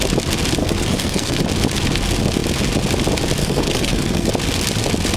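Steady noise inside a car driving through a thunderstorm: a low road rumble under a dense patter of rain on the car, with no thunderclap.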